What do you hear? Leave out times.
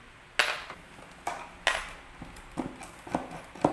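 Bosch cordless drill-driver running on a screw in the table's wooden frame, in two steady bursts.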